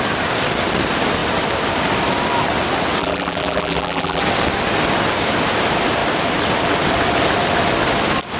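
Steady, even outdoor hiss, with faint distant voices now and then; the hiss drops out briefly near the end.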